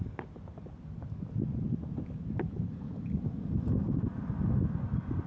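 Low, gusty rumble of wind buffeting the microphone, getting louder in the second half, with a couple of faint clicks.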